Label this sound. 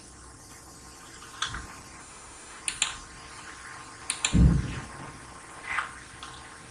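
clicks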